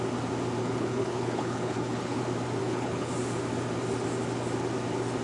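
Steady low electrical hum over an even hiss, with no distinct strikes or clicks.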